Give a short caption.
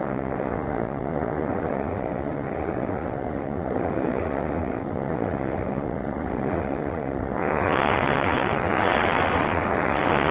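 Wind buffeting the microphone and the rush of sea water around a moving ferry, over a low steady hum.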